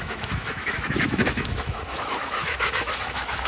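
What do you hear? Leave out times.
German shepherds panting as they run close by, with footfalls rustling and ticking through dry leaves and pine needles.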